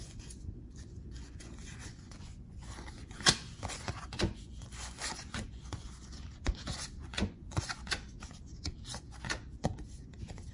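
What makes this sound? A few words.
card pack wrapper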